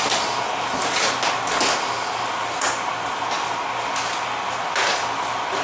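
About half a dozen irregular, sharp clicks and light knocks over a steady hiss.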